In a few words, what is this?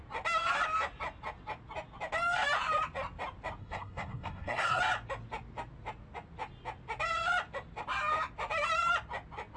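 chicken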